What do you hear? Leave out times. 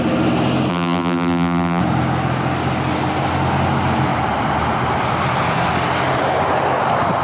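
Road vehicle noise.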